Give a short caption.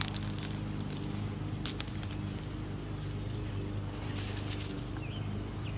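Small pebbles clicking and clattering together as a hand scoops and handles loose gravel, in a few short rattles spread through, over a steady low hum.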